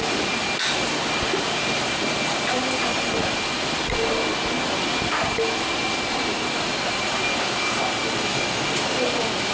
W Mt Royal Ave, Baltimore, MD - MICA Store
The back of the MICA art supply store.